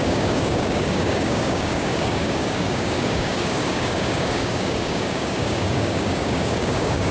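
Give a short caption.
Ocean surf.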